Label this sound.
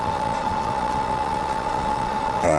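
desoldering pump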